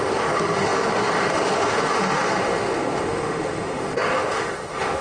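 Excavator-mounted NPK SV250 demolition attachment grinding and crunching through broken concrete rubble, over the machine's steady engine. A sharp crack of concrete or steel about three and a half seconds in is the loudest moment, with a smaller knock just after.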